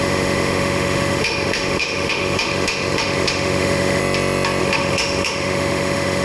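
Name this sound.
hammer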